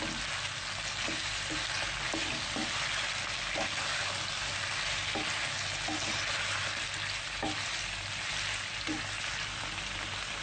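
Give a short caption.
Raw chicken pieces sizzling steadily in hot oil with onions in a non-stick fry pan.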